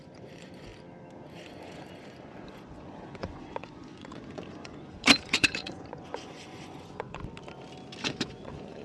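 A hooked bass is brought in beside a fiberglass bass boat: short swishing bursts every second or two, then a cluster of sharp knocks and thumps about halfway through, the loudest sounds, as the fish is swung aboard onto the deck. A few more knocks follow near the end.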